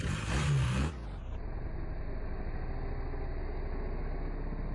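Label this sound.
motorcycle engine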